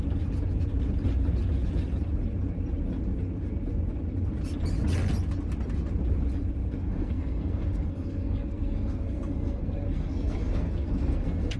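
Caterpillar 320D excavator's six-cylinder diesel and hydraulics running steadily, heard from inside the cab as the machine swings with its bucket raised. A short metallic rattle comes about five seconds in.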